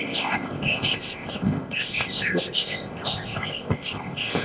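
Many small birds chirping and twittering in quick short notes, with a short burst of rustling noise near the end.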